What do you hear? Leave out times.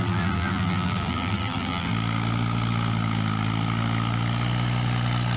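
Mahindra 575 DI tractor's four-cylinder diesel engine running steadily under load while pulling a rotavator through flooded field mud, its pitch drifting slightly, over a constant churning hiss.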